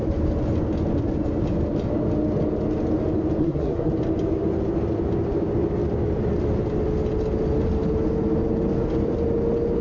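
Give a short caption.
Nanbu Jūkan Railway railbus heard from inside the cab as it runs.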